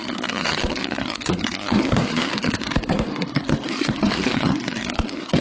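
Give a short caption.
Aerial fireworks bursting in quick succession.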